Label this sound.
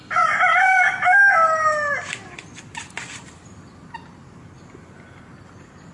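rooster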